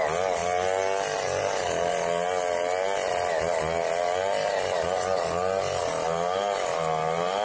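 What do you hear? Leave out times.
Two-stroke chainsaw running at high revs while cutting into the trunk of a large standing tree; its pitch wavers up and down as the chain bites and frees in the wood.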